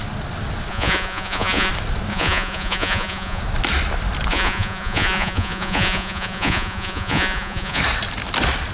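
Full-size parang machete chopping into a hickory log: a steady run of a dozen or so sharp blade strikes into the wood, roughly one every three quarters of a second, starting about a second in.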